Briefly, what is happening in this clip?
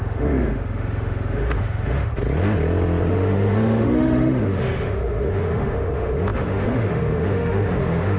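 Motocross dirt bike engine revving, its pitch climbing and dropping over and over as the throttle is opened and closed.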